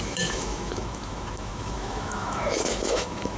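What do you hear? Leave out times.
Close-miked eating sounds: chewing with many short, wet mouth clicks and smacks scattered throughout, as spicy instant noodles are eaten.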